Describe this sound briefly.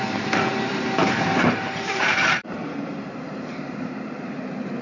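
Natural-gas Freightliner Condor garbage truck with a McNeilus automated side-loader running close by.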